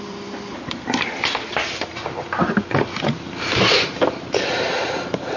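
Hands handling a sealed, shrink-wrapped trading card box on a table: a run of light taps and clicks, with a brief louder rustle about three and a half seconds in.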